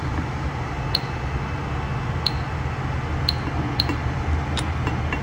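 CD V-700 Geiger counter giving a few faint, irregular clicks, roughly one a second, as its probe picks up radiation from uranium glass.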